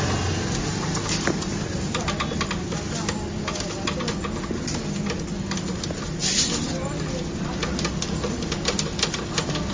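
Metal clicking as a T-handle socket wrench turns the rear brake rod's adjusting nut off a motorcycle's rear brake arm. The clicks quicken in the second half, with one brief rush of noise about two-thirds of the way through.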